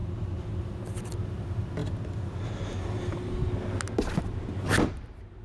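A few light knocks, then one loud thump a little over four and a half seconds in as the boat's padded engine-compartment hatch is shut, over a steady low room hum.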